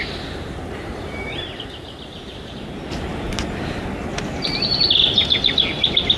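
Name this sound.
bird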